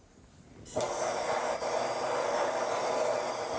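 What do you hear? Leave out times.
Two brief hisses.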